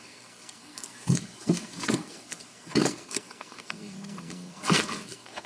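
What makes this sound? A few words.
cardboard box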